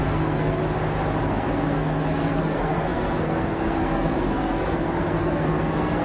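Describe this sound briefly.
Vehicle engine running steadily at low speed as the shuttle external tank's transporter is moved, a hum with a slightly wavering pitch.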